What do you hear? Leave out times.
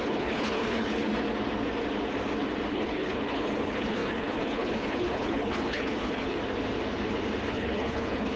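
Inside a VMZ-100 trolleybus on the move: a steady electric hum over rattling road noise.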